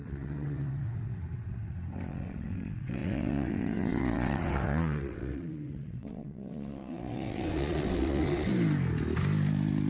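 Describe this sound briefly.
Dirt bike engines revving up and falling back again and again as the bikes accelerate and slow through the turns and straights.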